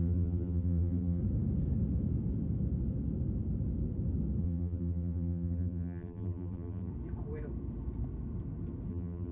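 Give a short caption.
Cabin noise of a Boeing 737 landing.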